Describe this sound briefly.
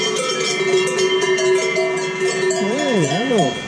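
Many bells on grazing cattle clanking and ringing at different pitches, overlapping.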